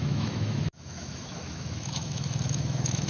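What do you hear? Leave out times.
Hands splashing and scooping in a shallow stream with a plastic bag crinkling, over a steady low rumble.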